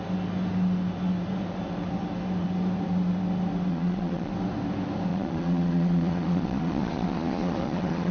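A loud, steady mechanical hum with one low droning tone and its overtones, unchanging throughout.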